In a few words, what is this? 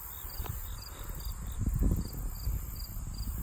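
insect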